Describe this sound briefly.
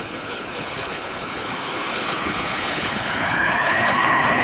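Airbus A330-200 jet engines on the landing rollout just after touchdown.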